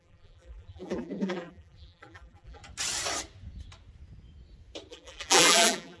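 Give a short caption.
Intermittent clanks, scrapes and short bursts of tool noise from dismantling the sheet-metal cabinet of a central air conditioner condenser unit, over a steady low rumble.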